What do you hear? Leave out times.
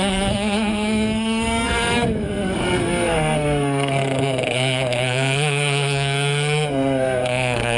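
Single-cylinder IAME 125 two-stroke kart engine heard from on board at racing speed. It revs up slowly and steadily along the straights.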